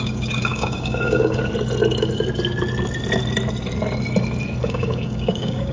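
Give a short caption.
Kombucha poured from a glass pitcher into a small glass bottle: a steady trickle whose pitch rises slowly as the bottle fills.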